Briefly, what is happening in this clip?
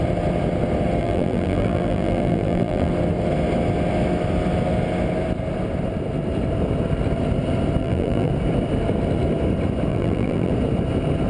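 Rotax 503 two-cylinder two-stroke engine of a microlight trike running steadily in flight, its drone mixed with dense wind noise.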